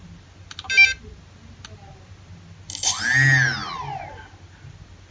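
EMAX MT2204 II 2300KV brushless quadcopter motor, with no propeller fitted, spinning up and winding down once about three seconds in: a whine that rises and then falls in pitch over about a second and a half. A short beep comes about a second in.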